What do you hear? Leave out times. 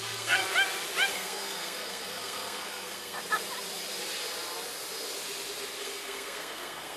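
450mm quadcopter's electric motors and propellers buzzing steadily in flight.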